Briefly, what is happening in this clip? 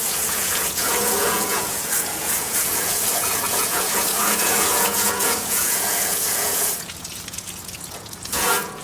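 Water spraying from a garden hose nozzle onto a stainless-steel gas grill, rinsing off the degreaser.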